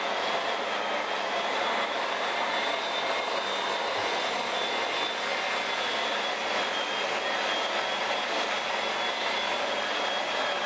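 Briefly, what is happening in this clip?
Rotary car polisher with a foam pad running steadily on the paint, cutting and polishing a repaired scratch with compound. A constant motor whine with a high tone that wavers slightly.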